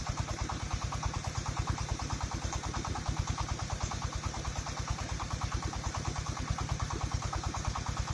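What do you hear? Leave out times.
Mobile rice milling machine running steadily, its engine and milling units making a continuous mechanical drone with a rapid low pulse.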